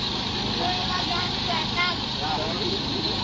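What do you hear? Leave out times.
Busy outdoor ambience: scattered background voices of a crowd over a steady hum of road traffic.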